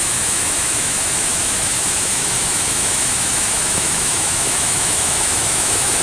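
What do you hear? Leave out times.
Rushing stream and waterfall water, a steady noise that grows slowly louder.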